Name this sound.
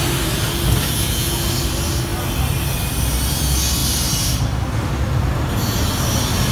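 street traffic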